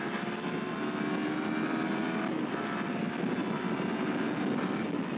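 Yamaha R15 V3's 155 cc single-cylinder engine running at road speed, its pitch drifting as the bike slows and picks up, with wind noise on the microphone.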